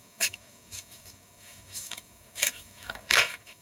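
Tarot cards being shuffled by hand: a few short, soft card rustles, with a louder, sharper card snap near the end.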